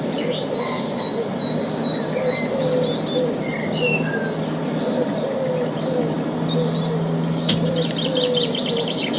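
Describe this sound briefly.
Wild songbirds singing over a steady low background noise: high phrases that repeat several times, among them short fast trills, with a few isolated sharp knocks.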